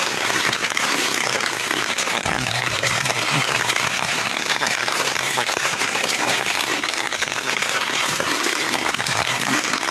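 Steady rain falling: a dense, even hiss full of fine drop ticks.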